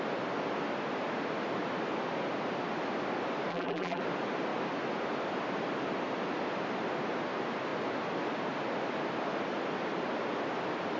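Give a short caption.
Steady FM receiver hiss from an amateur radio tuned to the ISS downlink on 145.800 MHz, with the squelch open and no SSTV signal yet coming through, only noise.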